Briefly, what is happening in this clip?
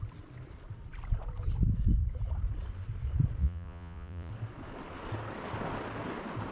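Wind rumbling on the microphone over a wash of shallow seawater.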